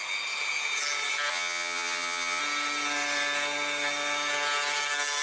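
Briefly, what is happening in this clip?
Corded handheld electric power tool planing a wooden board, its motor running steadily under load. Its pitch shifts slightly as the cut bites, with a few short hissing rasps of the cutter in the wood.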